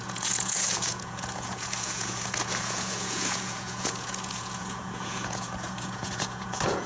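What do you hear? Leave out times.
Clear plastic shrink wrap being torn open and peeled off a Blu-ray case by hand, crinkling and crackling in irregular bursts.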